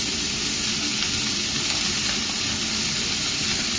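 Steady sizzle of food frying in oil: seasoned chicken breast strips and chopped vegetables cooking in frying pans.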